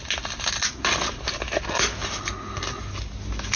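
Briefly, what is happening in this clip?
A mail package being torn open.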